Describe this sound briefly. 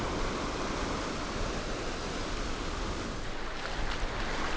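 Small waves washing up a sandy beach in the shallows, with wind rumbling on the microphone.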